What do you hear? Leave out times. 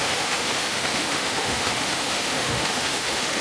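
Small waterfall pouring and splashing onto rocks close by, a steady, even rush of water.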